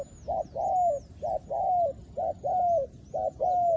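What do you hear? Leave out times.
Spotted doves cooing.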